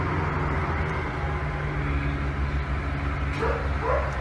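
A dog gives a couple of short rising yips or whines near the end, over a steady low hum.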